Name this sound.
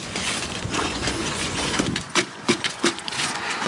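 container knocks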